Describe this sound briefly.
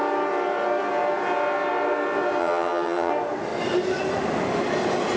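Diesel freight locomotive horn sounding long blasts as the train approaches and passes, the first faint and distant.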